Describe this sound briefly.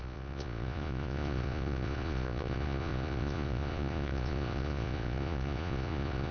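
Skogsjan forestry harvester's diesel engine running steadily under load, with its hydraulics working the crane and harvester head.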